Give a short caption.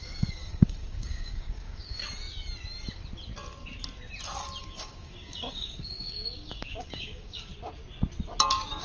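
Birds chirping over and over with short high calls, and a few sharp clinks of a steel ladle against a steel plate and wok while curry is served.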